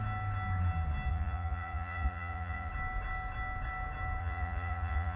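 Amtrak Siemens Charger diesel locomotive approaching at the head of a passenger train, a low rumble that grows louder near the end, with a steady high-pitched tone throughout.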